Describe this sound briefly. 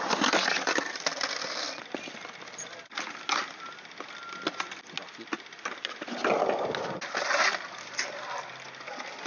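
Skateboard wheels rolling over concrete in passes that come and go, with several sharp clacks of the board striking the concrete.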